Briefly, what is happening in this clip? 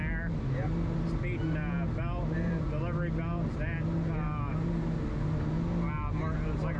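Tractor engine running steadily under load while it drives a sand bedder, heard from inside the cab.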